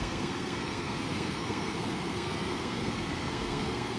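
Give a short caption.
Steady, loud rush of water pouring over a concrete dam spillway into the river below.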